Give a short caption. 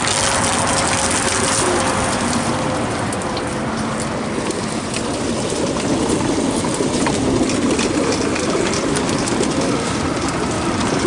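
Water gushing from a hose into the drinking troughs of racing-pigeon transport crates.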